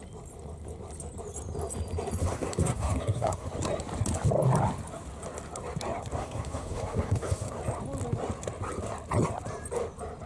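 Two dogs playing rough at close range: scuffling, paws thudding on turf, and panting. There is a louder burst about halfway through and another sharp knock near the end.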